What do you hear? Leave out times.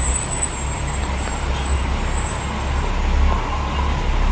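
Steady rumble of city traffic on wet pavement.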